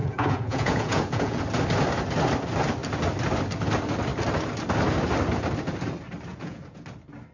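Beko front-loading washing machine on a fast spin with a heavy cloth-wrapped load thrown into its drum. The unbalanced drum bangs violently and rapidly against the cabinet as the machine rocks and walks across the concrete. The banging dies away near the end as the drum winds down, having been knocked off one of its suspension springs.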